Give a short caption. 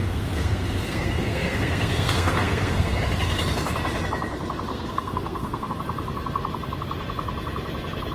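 Double-stack intermodal well cars rolling past on the rails: a steady rumble and clatter of steel wheels.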